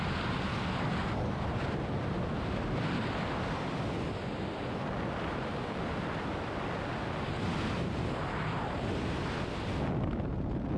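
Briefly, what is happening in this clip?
Freefall wind rushing loudly and steadily over a skydiver's camera mic.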